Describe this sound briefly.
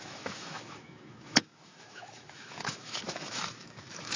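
Handling noise of a hand and camera working around a car's sun visor: light rustling and scattered small clicks.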